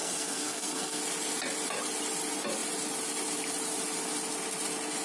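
Cold sugar syrup being ladled over hot, freshly baked semolina-and-nut cookies on a hot baking tray, sizzling faintly and steadily; the sizzle comes from cold syrup meeting the hot dessert and tray. Three light knocks about one and a half to two and a half seconds in.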